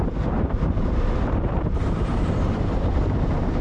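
Auto-rickshaw riding along a highway: its engine running steadily with wind and road noise rushing through the open cabin.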